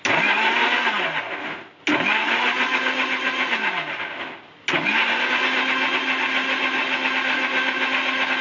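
Prestige Iris 750 W mixer grinder blending bananas, soaked almonds and sugar with a little milk. It is switched on in short pulses: three runs of a second or two, each rising in pitch and then sinking as the motor coasts down. From about halfway it is held on at a steady pitch. Running it gently in bursts grinds the almonds and banana smooth without leaving chunks.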